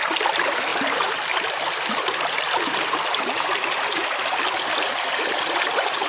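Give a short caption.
Shallow stream flowing over a stony bed: a steady rush of running water.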